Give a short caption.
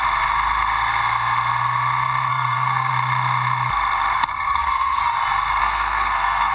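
Ducati Sport 1000's air-cooled L-twin engine running steadily as the motorcycle is ridden, heard from a camera mounted on the bike beside the front fork.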